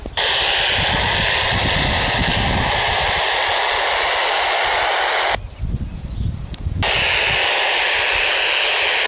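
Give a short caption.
Baofeng UV-5R handheld FM radio hissing with open-squelch static on the SO-50 satellite's downlink, the satellite barely above the horizon and no voice coming through yet. The hiss cuts out briefly a few times.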